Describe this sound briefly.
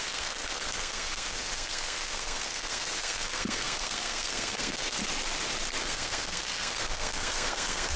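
Steady rain falling in the forest, with many separate drops pattering and dripping close by.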